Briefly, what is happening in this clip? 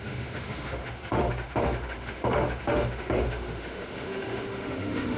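A meat cleaver chopping chicken on a wooden chopping block: five sharp chops in quick succession, over a steady low hum.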